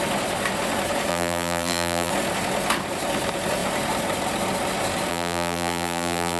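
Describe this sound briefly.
Steady machinery drone with a held hum: a grain dryer's elevator running and pouring grain into a trailer, with a diesel tractor idling close by.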